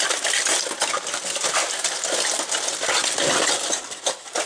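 Aluminium foil being unwrapped by hand, crinkling in quick, irregular crackles that thin out near the end.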